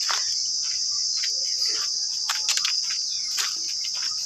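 Steady high-pitched chirring of insects, with a few short clicks over it.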